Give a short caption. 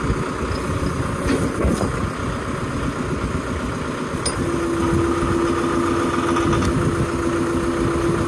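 An engine running steadily, with a handful of sharp knocks at uneven intervals.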